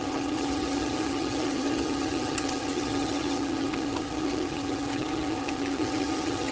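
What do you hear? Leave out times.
Steady electrical hum at low level, several fixed tones held without change, over faint background hiss.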